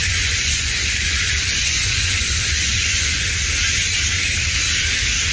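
Outdoor nature ambience on a wooded mountainside: a steady, even hiss with a low rumble underneath and no distinct calls or events.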